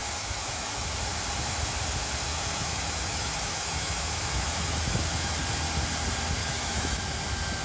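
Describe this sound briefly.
Electric drill in a drill stand boring a wide hole into a clamped wooden block.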